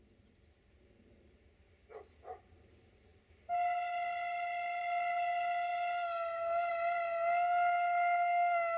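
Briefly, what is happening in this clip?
Horn of an approaching 060-DA diesel-electric locomotive.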